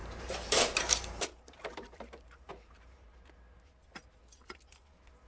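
Brewing gear being handled: a second and a half of clattering over a low hum that cuts off abruptly, then faint scattered clicks and taps.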